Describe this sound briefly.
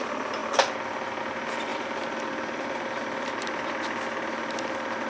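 Film projector running with a steady mechanical whir and hum.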